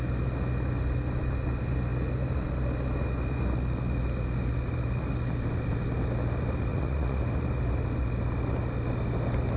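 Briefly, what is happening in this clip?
Triumph Sprint GT's three-cylinder engine running steadily under way.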